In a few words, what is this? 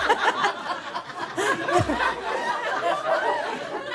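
audience laughter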